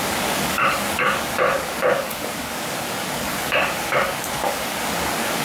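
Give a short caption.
A hammer driving nails into wood.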